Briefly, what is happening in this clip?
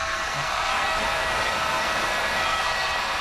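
Heat gun blowing steadily, a constant airy hiss with a thin motor whine, warming paint protection film so it turns tacky and stretches around the bumper's corners.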